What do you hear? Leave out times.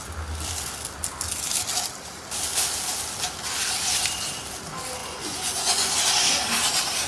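A series of irregular scraping strokes from the Arijiro santoku knife's steel blade.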